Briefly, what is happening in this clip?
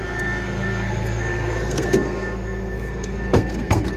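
A truck engine idling steadily.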